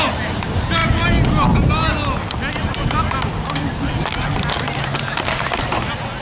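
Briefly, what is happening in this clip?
Distant shouting voices from players and sideline spectators on an outdoor soccer field.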